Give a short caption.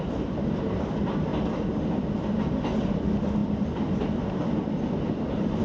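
Hakone Tozan Railway electric train heard from inside the passenger car as it climbs the steep mountain line: a steady running rumble of wheels on rail with a constant low hum and a few faint clicks.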